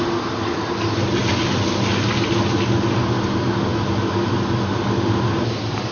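A machine running with a steady hum of several held tones over a rushing noise, dropping slightly in level near the end.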